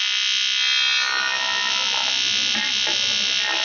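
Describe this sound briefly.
AC TIG welding arc on thick 6061 aluminium from an Eastwood TIG 200 AC/DC, buzzing loudly and steadily. A faint hiss and a click come first.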